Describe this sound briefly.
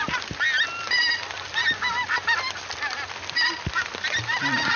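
A large flock of pink-footed geese calling overhead.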